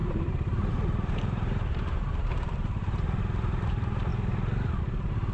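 Motorcycle engine running steadily as the bike rides slowly along a rough dirt track.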